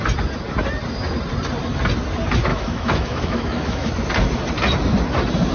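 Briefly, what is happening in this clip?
Narrow-gauge quarry Hunslet steam locomotive running along the line, heard from its footplate: a steady rumble of wheels and motion with clicks over the rail joints.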